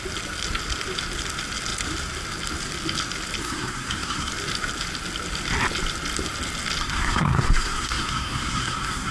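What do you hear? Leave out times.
Underwater ambient sound recorded through an action camera: a steady fine crackle and hiss.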